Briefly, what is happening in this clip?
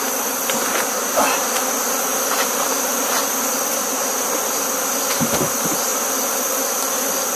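Dense, steady buzzing of a honeybee colony swarming over an opened hive, with occasional sharp knocks of the wooden hive boxes being lifted and set down.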